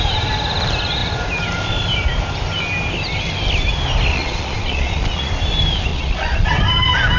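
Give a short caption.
Wind buffeting the microphone.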